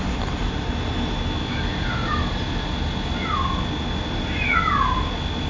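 Kitten mewing: four or five short, high, falling mews, beginning about two seconds in, the loudest a little past the middle.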